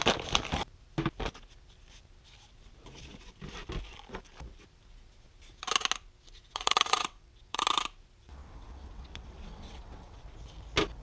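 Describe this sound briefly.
Car parts handled on a workbench: scattered clicks, knocks and scrapes of rubber intake ducts and metal hose clamps against an aluminium tray, with plastic packaging crinkling in a few short bursts.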